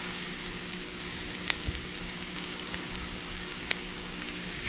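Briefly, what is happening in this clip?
Lion's mane mushroom slices searing in butter in a hot frying pan.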